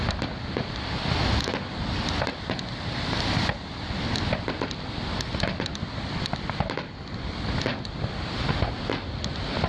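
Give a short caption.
Aerial fireworks display: shells bursting in quick succession, with many sharp bangs and crackles over a continuous low rumble.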